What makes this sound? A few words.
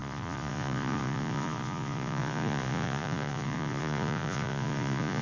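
utility vehicle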